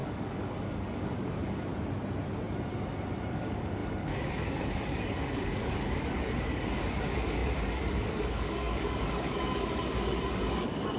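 Shinkansen trains running along a station platform: a steady rumble and rush that grows heavier partway through, with the sound changing abruptly twice.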